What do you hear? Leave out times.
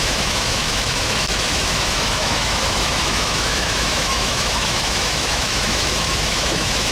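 Steady hiss of splashing water from the swimming pool's fountain and water jets, with a few brief sharp ticks.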